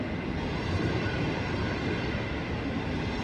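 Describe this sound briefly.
Chinese-built long-distance passenger train passing close by, its coaches rolling and clattering over the rail joints, with a steady high-pitched tone running through the noise.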